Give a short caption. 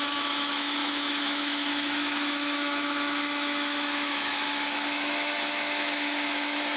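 Countertop blender's motor running steadily as it blends a banana milkshake.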